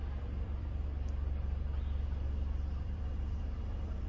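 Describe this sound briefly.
Steady low rumble inside a parked car's cabin, with a few faint light clicks scattered through it.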